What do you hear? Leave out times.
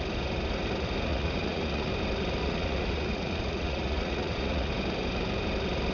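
Super 8 film camera running.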